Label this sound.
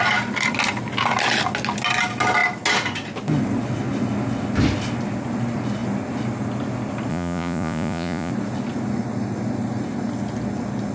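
pouring liquid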